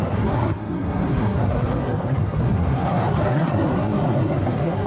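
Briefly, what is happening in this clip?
Departing VIA Rail passenger train's LRC coaches rolling past close by.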